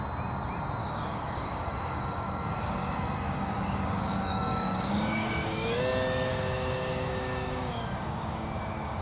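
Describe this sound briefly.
Electric motor and propeller of a Durafly Tundra RC model plane whining in flight, heard against a steady hiss.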